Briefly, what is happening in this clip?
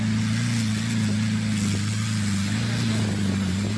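Jeep Grand Cherokee engine held at high, steady revs under load on a steep rocky off-road climb, its note wavering only slightly, over a loud steady hiss of tyres working loose dirt and stones.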